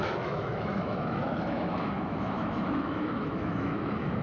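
F/A-18 Hornet jet engines: loud, steady jet noise from the aircraft in flight.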